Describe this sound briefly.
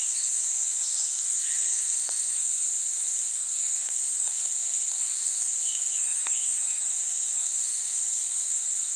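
Steady high-pitched chorus of insects, with short bird chirps scattered through it.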